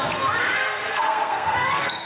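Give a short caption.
Basketball game sounds in a gymnasium: a ball bouncing on the court and players and coaches calling out, echoing in the large hall.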